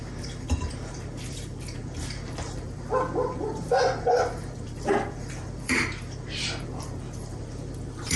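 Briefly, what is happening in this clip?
Kitchen handling sounds of dishes and utensils: scattered soft knocks and taps.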